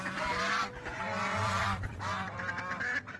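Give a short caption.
Flock of domestic ducks calling loudly, a dense run of overlapping quacks with hardly a break.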